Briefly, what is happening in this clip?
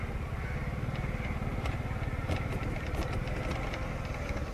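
Heavy vehicle engines running steadily.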